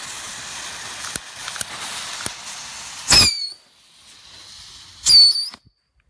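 Babypijl Fluit whistling mini stick rockets going off. A steady hiss runs for about three seconds while they are lit. Then come two short, loud, high whistles about two seconds apart, each dropping in pitch and bending back up as a rocket launches.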